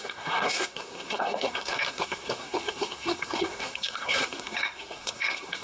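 Close-miked eating of stir-fried instant noodles: bites and wet chewing in an irregular run, with a longer, noisier burst about half a second in.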